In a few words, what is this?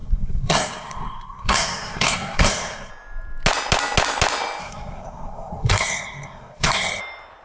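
pistol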